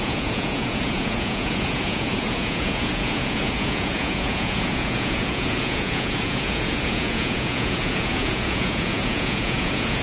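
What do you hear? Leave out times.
Loud, steady rush of water pouring out of a dam's open spillway gates and churning in the channel below.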